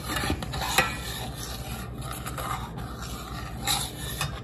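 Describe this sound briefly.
Metal spoon stirring a thick, creamy soup in a stainless steel saucepan, scraping and rubbing against the pan's bottom and sides in irregular strokes.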